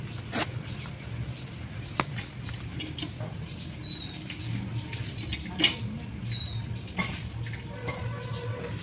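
A leather wallet being handled: faint rustling and scraping of leather and lining, with a few sharp clicks, the loudest about five and a half seconds in, over a low steady hum.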